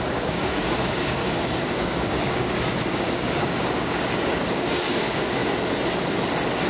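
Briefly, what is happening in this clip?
R68A subway train pulling out of an underground station and running past close by: a loud, steady rolling rumble of wheels on rail.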